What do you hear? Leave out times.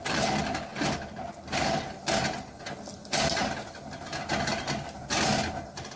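A silicone spatula stirring noodles in broth in a stainless steel pot, with irregular short scraping and swishing strokes against the pot.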